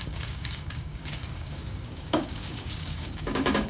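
Soft rustle of hands moving over a patient's shirt on a chiropractic table, with a short soft knock a little past halfway and a brief louder rustle near the end.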